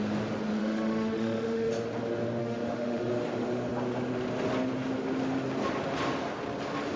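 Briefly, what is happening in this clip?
Motors and gearing of a Sydney single-deck electric suburban train ('Red Rattler') heard from inside the carriage, whining with a pitch that rises slowly and steadily as the train gathers speed. Sharp clicks and knocks from the wheels and running gear come through now and then.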